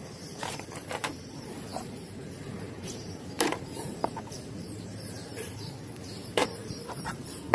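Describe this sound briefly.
Mud-coated plastic toys being picked up and set down.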